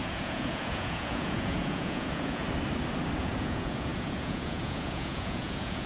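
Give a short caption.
Middle North Falls, a tall waterfall, pouring onto rocks: a loud, steady rushing roar of falling water.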